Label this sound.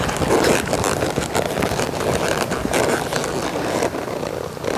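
horse hooves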